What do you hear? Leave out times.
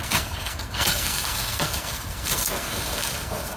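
Footsteps crunching on dry grass and leaves.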